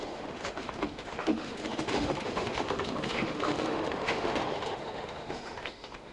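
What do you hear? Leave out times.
Pomsky puppies scampering and playing on a wooden deck: paws pattering, with many scattered light clicks and taps of small plastic play balls being knocked about.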